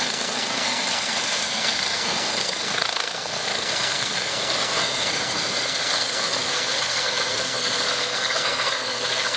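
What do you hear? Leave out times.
Eurocopter EC135 air ambulance helicopter lifting off and climbing away overhead: loud, steady rotor noise with a high, steady whine above it.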